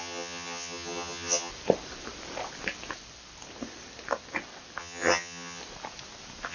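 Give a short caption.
A macaron being bitten and chewed close to a clip-on microphone: crisp bites through the shell and soft chewing, with scattered small crunches and mouth clicks.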